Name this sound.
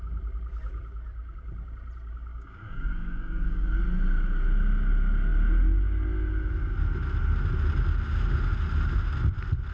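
boat engine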